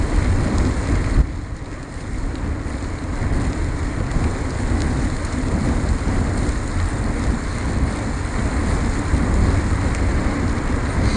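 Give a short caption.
Steady wind noise buffeting the microphone, with tyre rumble from a bicycle riding along a muddy gravel-and-asphalt bike path.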